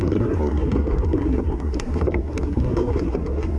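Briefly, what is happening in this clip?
Steady, loud wind buffeting and rumble on a handlebar-mounted camera's microphone as a bicycle is towed over rough grass, with faint rattles from the bike as it bumps along.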